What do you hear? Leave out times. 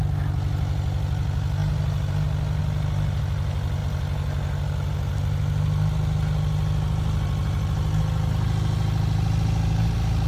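Satoh Elk compact tractor's engine running steadily as the tractor is driven slowly around a gravel yard.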